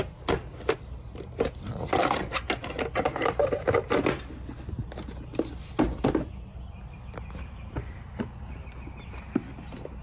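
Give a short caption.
Plastic under-hood fuse box cover being fitted back onto the box, with many separate clicks, knocks and short plastic rattles as it is pushed and snapped into place.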